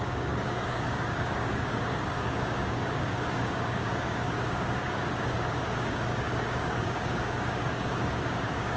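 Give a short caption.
Hydroelectric generating unit (water turbine and generator) running.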